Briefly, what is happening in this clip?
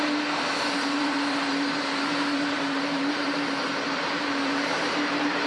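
Boeing 777-200 jet engines running steadily: an even rushing noise with a constant low hum, no rise or fall in pitch.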